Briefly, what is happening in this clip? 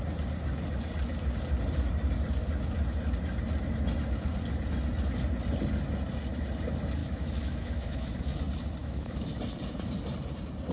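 Diesel locomotive engine running with a steady low rumble.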